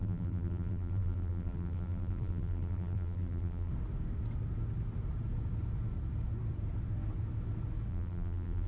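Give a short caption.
Steady low rumble of a Boeing 777-200ER heard from inside the passenger cabin: engine and airflow noise from the aircraft in motion, with faint steady tones over it.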